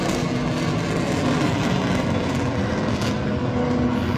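Engine noise of an airplane flying overhead: a steady, loud drone with a low hum.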